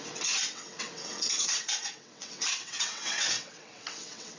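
Kitchenware clattering as it is handled: plates and plastic cheese moulds knocking on the table, about seven short clatters, then quieter near the end.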